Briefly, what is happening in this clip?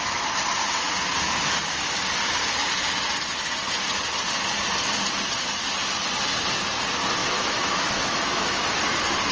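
Marx O gauge tin toy electric trains running on tinplate track: a steady whirr of the motors and rattle of tin wheels on the rails.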